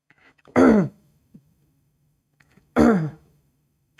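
A man clearing his throat twice, about a second in and again about three seconds in. Each is short and falls in pitch.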